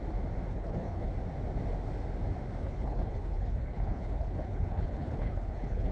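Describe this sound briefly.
Steady wind buffeting the microphone over sea waves washing against shore rocks.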